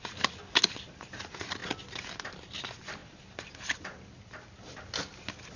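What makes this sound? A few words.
card pack wrapper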